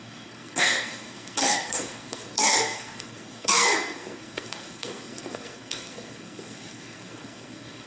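A person coughing four times, about a second apart, loud and close, followed by a few faint ticks.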